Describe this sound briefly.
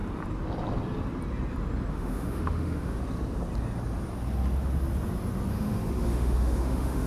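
Road traffic.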